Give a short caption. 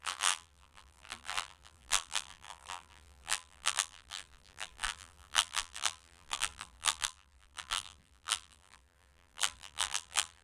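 A new Hasbro "faster action" Rubik's Cube 3x3 being turned by hand for the first time: its plastic layers clack in rapid, irregular runs of clicks as algorithms are done on it.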